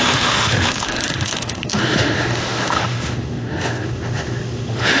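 Water splashing and swirling at the river's edge, with a sharp click about two seconds in.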